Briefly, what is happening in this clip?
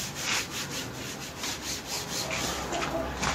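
Hand rubbing strokes on the painted steel legshield of a Vespa PTS 100.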